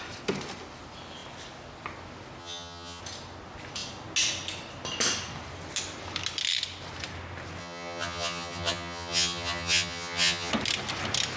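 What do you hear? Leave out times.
Ratchet wrench clicking in repeated short runs, turning a bolt by the alternator while the alternator and water-pump drive belt is being fitted.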